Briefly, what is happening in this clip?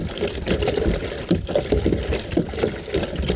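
Water sloshing and splashing close to the microphone as a kayak moves through it at the waterline, a dense irregular wash of small splashes.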